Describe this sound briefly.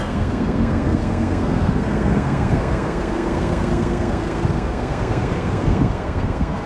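Steady road traffic noise, a dense low rumble of passing vehicles.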